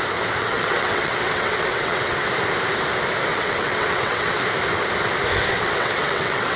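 River rapids: the steady, unbroken rush of whitewater running over rocks.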